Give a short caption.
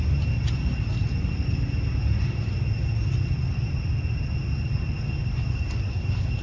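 Outdoor forest ambience: a steady high-pitched insect drone over a constant low rumble, with a few faint light clicks.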